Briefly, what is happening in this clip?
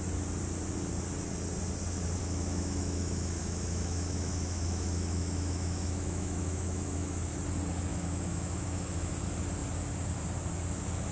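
Large cargo ship's diesel engine heard across the water as a steady low drone, with wind and water noise and a steady high-pitched hiss above it.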